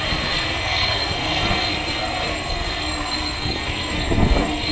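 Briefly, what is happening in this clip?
Airbus A310-308 jet engines running at low taxi power while the airliner rolls slowly along the taxiway: a steady high whine over a low rumble.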